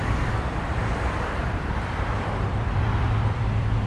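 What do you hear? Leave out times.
Road traffic: a steady rumble of cars on a city street.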